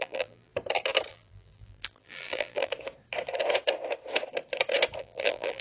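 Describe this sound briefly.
Amplified metallic scratching and rapid ticking of a lock pick probing the magnetic rotors of an EVVA MCS lock held under a tension wrench.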